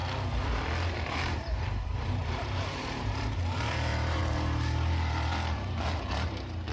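Monster truck engine revving hard under throttle, a deep rumble that swells to its loudest around the middle and eases off near the end.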